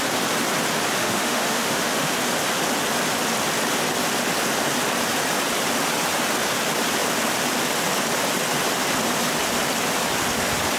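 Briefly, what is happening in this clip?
Small forest stream rushing over rocky cascades: a steady, unbroken rush of water.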